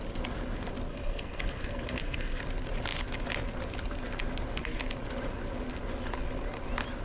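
Mountain bike rolling over cracked, gritty asphalt: a steady low rumble and hum from the tyres, with frequent short clicks and rattles as the bike goes over cracks and loose grit.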